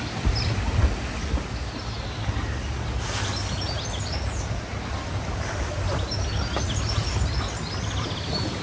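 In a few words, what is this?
birds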